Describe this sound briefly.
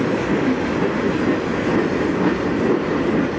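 Freight cars of a manifest train rolling past: a loud, steady rumble of steel wheels on the rails.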